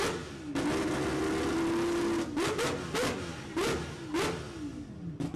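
Five-rotor rotary engine of Mad Mike's 787D being revved hard: two quick blips, a held high-rev run of about a second and a half, then five sharp blips, each rising in pitch and falling back.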